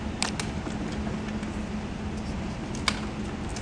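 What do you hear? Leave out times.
Scattered faint clicks and taps of a wire harness and plastic connectors being handled by hand, over a steady low hum.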